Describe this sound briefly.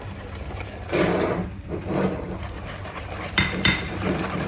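Wire balloon whisk beating flour into thick cake batter in a glass bowl, the wires scraping and clicking against the glass.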